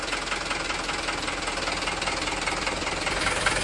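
Mitsubishi Canter truck's diesel engine running with a steady, rhythmic clatter, getting louder near the end.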